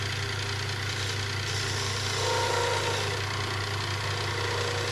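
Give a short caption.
Wood lathe running with a steady motor hum while a skew chisel cuts beads into a thin wooden spindle, a rough scraping hiss from the cut.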